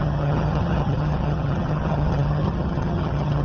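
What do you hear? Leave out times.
1951 Willys truck heard from inside the cab while driving at steady speed: a constant engine drone mixed with road noise.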